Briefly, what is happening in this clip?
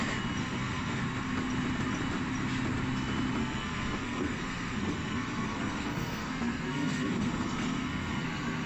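Electric commuter train running on the rails, heard from inside the front of the leading car: a steady rumble of wheels on track with a constant hum.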